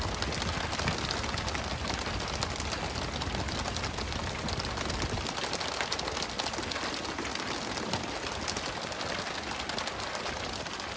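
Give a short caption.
Dense, steady rain-like hiss of the stern water sprays falling on the sea while skipjack tuna are hooked and splashed aboard with poles and lines.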